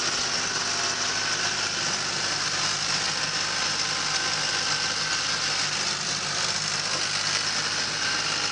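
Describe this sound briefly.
Tractor mower engine running steadily while mowing grass, heard from the driver's seat, with an even mechanical hum that holds level throughout.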